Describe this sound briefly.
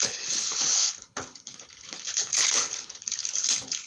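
Inflatable air-column plastic packaging crinkling and crackling as it is handled and slit open with a utility knife.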